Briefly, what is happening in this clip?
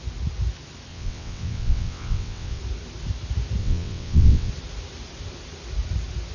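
Wind buffeting the microphone: low, uneven rumbling that swells and fades, with a few stronger gusts.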